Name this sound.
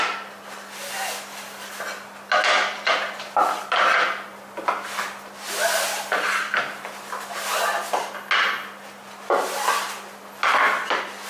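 handling noise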